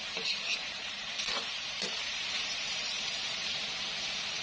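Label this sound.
frying pork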